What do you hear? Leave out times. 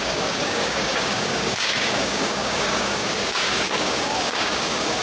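Large bonfire of a burning wooden boat and heaped joss paper, a steady rushing noise of flames broken by five or six loud sharp cracks at irregular intervals.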